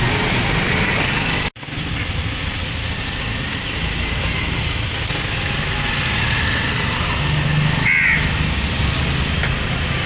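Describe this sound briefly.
Toyota Corolla engine idling with a steady low hum, its VVT-i oil control valve, blamed for the RPM going up and down, cleaned and refitted.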